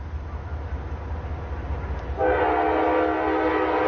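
Norfolk Southern diesel locomotive's multi-chime air horn sounding one long blast starting about two and a half seconds in, over a steady low rumble from the approaching train.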